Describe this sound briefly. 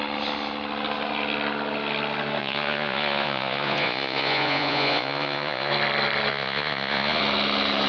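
Air ambulance helicopter taking off and climbing away, its rotor and turbine sound growing louder as it comes close overhead, with a sweeping, phasing sound at its loudest.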